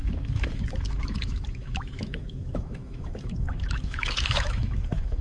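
Water splashing and trickling around a kayak, with a low wind rumble on the microphone, scattered small knocks and a louder splash about four seconds in.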